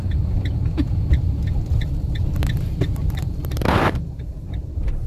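Road and engine rumble inside a moving vehicle's cabin as it turns. Over it the turn signal ticks steadily, about two and a half times a second. A short swishing noise comes about three and a half seconds in.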